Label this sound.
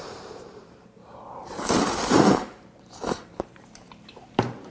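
slurping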